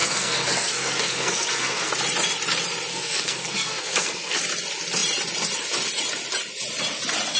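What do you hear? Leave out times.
John Deere 5045D diesel tractor driving a rotavator that churns soil and banana stalks, a dense rushing and crunching over the engine's note, fading steadily as the tractor works away.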